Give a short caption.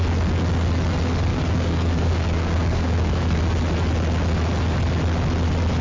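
Great Lakes biplane's piston engine and propeller running steadily and very loud, heard close up with heavy wind rush over the microphone on the aircraft.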